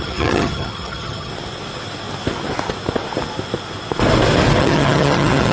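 Near-quiet room tone with a few faint ticks. About three and a half seconds in it gives way to a pot of frozen spinach boiling steadily in the water it has released, with no water added.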